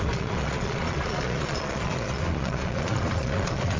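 A horse trotting, its hoofbeats clip-clopping on dirt, over the low steady running noise of the vehicle carrying the microphone.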